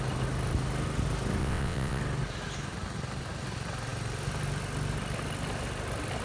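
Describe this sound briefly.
Small motorcycle engine running steadily while riding along a road, with wind and road noise.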